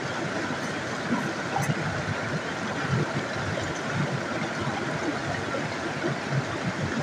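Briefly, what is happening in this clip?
Small rocky stream rushing and splashing steadily over boulders.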